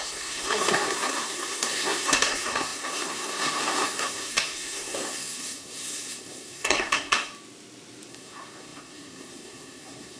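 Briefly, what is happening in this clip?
Arugula and diced tomatoes sizzling as they wilt in a stainless steel skillet, with metal tongs clicking and scraping against the pan as the greens are tossed.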